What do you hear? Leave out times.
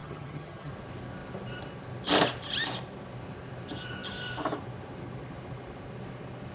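Scattered metallic clinks and knocks of hand tools and parts as a CP4 high-pressure fuel pump is taken apart on the bench, each one short and sharp and irregularly spaced, over a steady low hum.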